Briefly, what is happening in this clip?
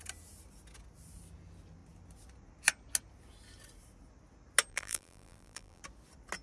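Tent pole sections knocking and clinking together as they are handled and slotted into their ferrules: scattered sharp clicks, a few of them ringing briefly like metal.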